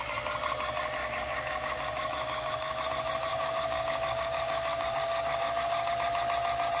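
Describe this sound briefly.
Porter-Cable Tiger Saw quick-change reciprocating saw (10-amp, variable speed) running free with no cut.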